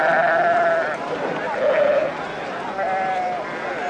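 Sheep bleating: three wavering calls, the first long and the two later ones shorter.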